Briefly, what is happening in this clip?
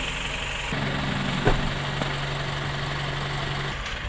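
A vehicle engine idling steadily.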